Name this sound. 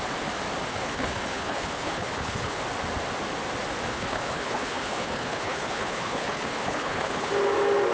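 steam whistle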